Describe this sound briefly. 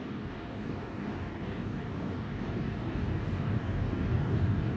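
Air dryer blowers of a WashWorld RAZOR touch-free car wash running with a steady rushing noise that grows gradually louder.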